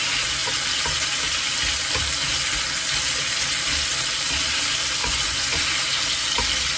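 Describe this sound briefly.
Slices of pork jowl sizzling steadily as they fry in a pan, turned now and then with wooden chopsticks.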